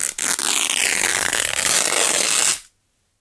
Cloth Rip Even Long
Cloth being torn in one long continuous rip. More variations of cloth ripping sounds can be found in the same sound pack "Cloth"